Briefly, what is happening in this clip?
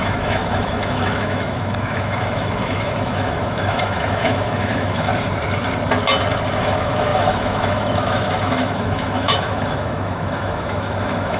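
Clockwork mechanism of a tin wind-up toy, a Fernand Martin lawyer figure, running with a steady whirring rattle, broken by a handful of sharp clicks.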